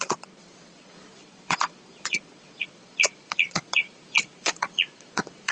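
Typing on a computer keyboard: irregular faint keystroke clicks, some in quick pairs, with short high-pitched chirps mixed in among them.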